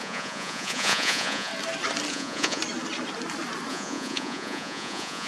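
Outdoor background among trees: a steady hiss with scattered short clicks and a few brief, high bird chirps.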